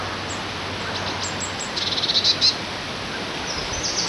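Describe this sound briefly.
A small songbird singing in the trees.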